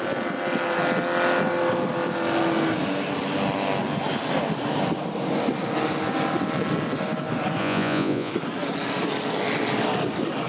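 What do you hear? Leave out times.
Kolm four-stroke boxer engine of a clipped-wing Cub model airplane running in flight with its propeller.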